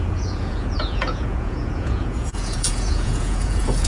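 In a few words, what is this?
wrench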